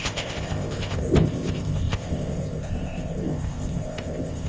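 Domestic pigeons cooing, low and continuous, with a few sharp clicks near the start and at about a second and a half.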